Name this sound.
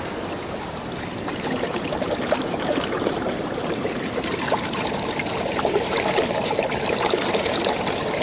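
water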